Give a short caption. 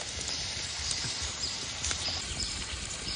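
Water heating in a metal wok full of snails in their shells, a faint steady bubbling over a low rumble.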